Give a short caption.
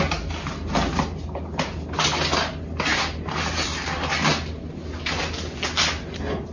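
Rummaging in a kitchen cupboard: food packages rustling and items knocking against the shelf, with a few sharper knocks.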